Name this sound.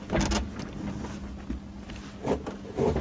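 handling noise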